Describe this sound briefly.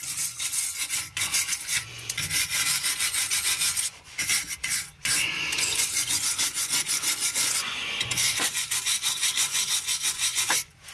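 Steel wire brush scrubbing rust off the bolts of an exhaust catalytic converter flange in quick back-and-forth strokes, with a few brief pauses. This is the rusted bolts being cleaned before they are undone.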